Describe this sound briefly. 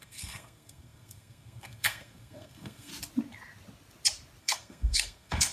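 A small child blowing kisses: a scattered run of light lip-smack clicks.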